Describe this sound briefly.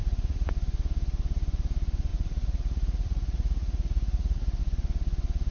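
Steady low electrical hum with a fast, even buzz and no change in level.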